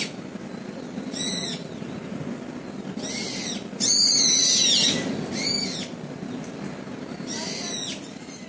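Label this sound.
bird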